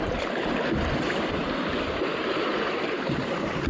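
Creek water rushing over a riffle around a kayak, a steady wash of noise with a few light knocks.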